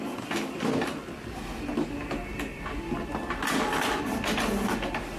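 Canon Pixma MG6120 inkjet printer printing a 4x6 photo: its paper-feed and print-head mechanism runs with a string of clicks and clunks, the loudest pair about three and a half seconds in.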